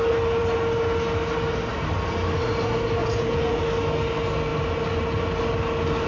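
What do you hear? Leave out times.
Steady mechanical drone from machinery on the parked food trucks: a held mid-pitched hum over a low, throbbing rumble that runs on without a break.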